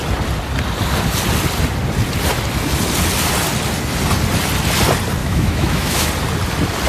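Wind rumbling on the microphone over a steady rush of water, aboard a sailboat under sail in a fresh breeze, with a few faint splashes.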